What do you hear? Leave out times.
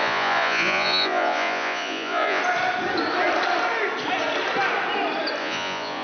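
Live game sound in a basketball gym: a basketball bouncing on the hardwood and scattered sharp knocks among voices echoing around the hall.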